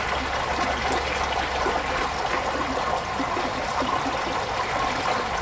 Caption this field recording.
sound of the Flow, Zoom H2n MS+XY